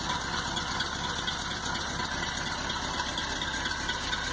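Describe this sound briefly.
1965 Ford F-100's 352 cubic-inch FE V8 idling steadily on a cold start, exhaust running through a new stock-style replacement muffler; the carburettor is not yet tuned.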